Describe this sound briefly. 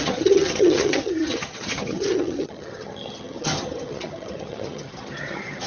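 Domestic fancy pigeons cooing.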